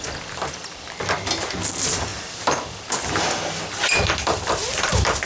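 Plastic kayak knocking and scraping against a metal rack as it is lifted and set upright into place, with a sharp metallic clink and brief ring about four seconds in and dull thumps after it.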